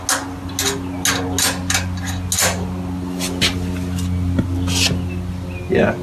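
Irregular sharp metallic clicks and clinks as nuts and washers are put on and snugged down onto bolts of a steel mobile machine base, about ten over the stretch, the loudest a little under halfway.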